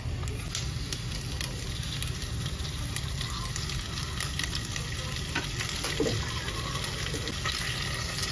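Sliced onions sizzling in oil in a glass pot while a wooden spatula stirs them, tapping the pot with scattered sharp clicks. The sizzle grows louder near the end as liquid is poured in.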